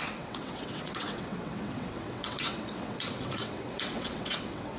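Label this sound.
hand tool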